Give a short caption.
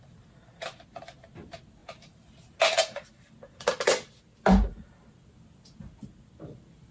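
Plastic Mr. Potato Head parts being handled and pushed together: scattered light clicks and rustles of hard plastic pieces.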